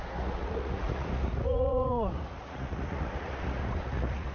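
Wind buffeting the microphone over breaking surf. A short vocal sound from a person falls in pitch about two seconds in.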